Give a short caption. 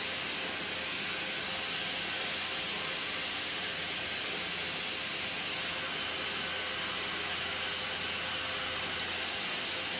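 Large sawmill band saw running and cutting planks: a loud, steady hiss over a constant low hum.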